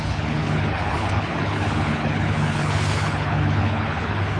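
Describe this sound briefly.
A steady low engine hum over a constant hiss.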